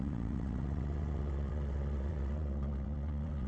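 Sport motorcycle engine running steadily at low revs as the bike rolls slowly along under light throttle, heard from the rider's seat.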